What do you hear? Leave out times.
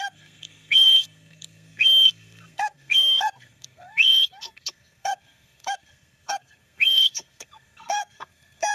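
Grey francolin calling loudly.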